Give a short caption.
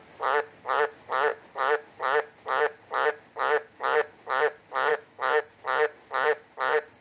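Australian green tree frog (Litoria caerulea) calling.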